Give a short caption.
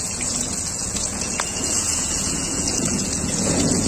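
Gram-flour-battered prawn fritters sizzling as they deep-fry in hot oil in a kadhai, a dense hiss with scattered small pops.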